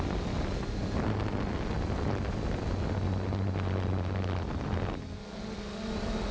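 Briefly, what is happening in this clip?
Multirotor drone's motors and propellers whining steadily, the pitch drifting a little as it flies.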